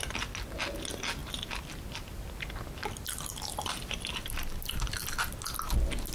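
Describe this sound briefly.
Close-miked chewing and biting of cheese-sauce-covered fries, a dense run of small clicks from the mouth.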